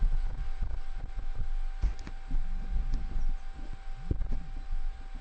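Irregular low thumps and rumble of a handheld camera's microphone being bumped and handled, starting abruptly a moment in, over a faint steady hum.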